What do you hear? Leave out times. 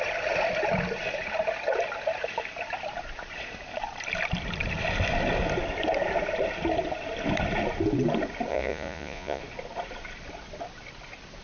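Water splashing and sloshing as swimmers move through the water, picked up by a GoPro in its waterproof housing.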